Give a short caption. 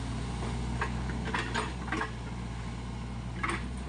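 SANY SY55C mini excavator's diesel engine running steadily under work.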